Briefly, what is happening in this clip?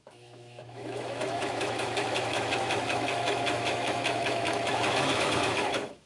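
Brother LX3817 electric sewing machine stitching a test seam through fabric.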